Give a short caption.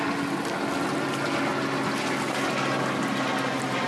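A boat engine running steadily with an even low hum, over a background of wind and water noise.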